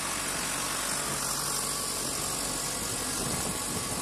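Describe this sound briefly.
Tractor engine running steadily under load, driving a Conor diet feeder through its PTO as the feeder chops and mixes a silage bale; a steady machine hum with several even tones.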